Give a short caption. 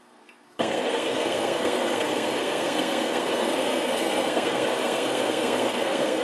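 Propane burner firing a small homemade coffee-can forge: a loud, steady rushing noise of the gas jet and flame that starts and stops abruptly.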